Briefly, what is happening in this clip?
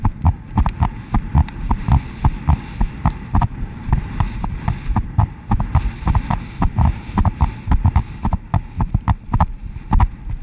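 Horse's hoofbeats on firm dry ground, with rider and tack jostling in time, picked up by a rider-mounted camera.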